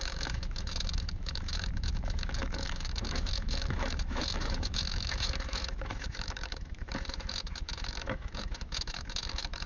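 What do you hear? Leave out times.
Handling noise on a small tail-mounted camera as the model plane is picked up and moved: steady rustling and scraping with frequent knocks and crackles. The plane's motor is not running.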